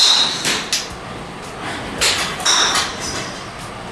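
A PING G410 LST driver head striking a golf ball off a tee: one sharp, loud metallic crack with a brief high-pitched ring, a sound that is called distinctive and impressive. About two and a half seconds in come two more similar sharp club strikes with a high ring.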